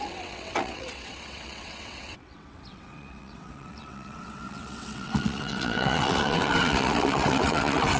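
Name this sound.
train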